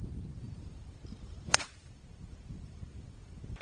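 Golf club striking a ball: one sharp, crisp click about one and three-quarter seconds in. A low rumble sits under it throughout.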